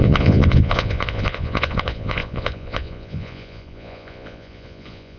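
A player running on grass with gear rattling against the body-worn camera: a low rumble at first, then irregular clicks and knocks for about three seconds, then much quieter.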